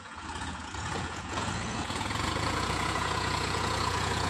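Sonalika 4WD tractor's diesel engine running, building in loudness over the first two seconds and then holding steady.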